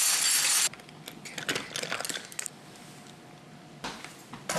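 A kitchen drawer sliding open with a short scrape, then utensils clinking and rattling inside it, and a short sharp knock near the end.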